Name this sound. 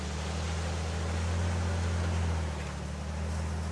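engine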